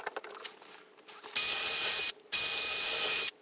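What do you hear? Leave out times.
Cordless drill drilling into wood.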